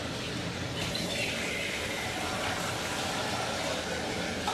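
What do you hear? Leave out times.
Water being poured steadily into a metal pot of rice and vegetables, splashing as it fills.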